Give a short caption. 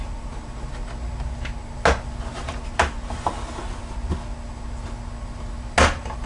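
Retaining clips of a Dell Inspiron 7568 laptop's bottom cover snapping loose as the cover is pried off: about four sharp snaps.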